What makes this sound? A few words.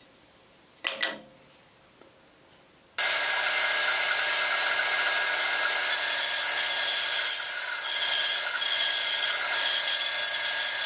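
bandsaw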